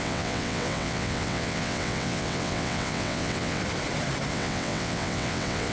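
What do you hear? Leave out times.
Waterfall plunging onto rocks and into a shallow pool: a steady, even rush of falling water.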